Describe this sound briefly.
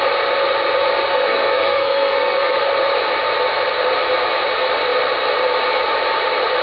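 Uniden Bearcat 980SSB CB radio receiving on channel 38 sideband with no one transmitting: a steady hiss of band noise with a few faint, steady whistling tones.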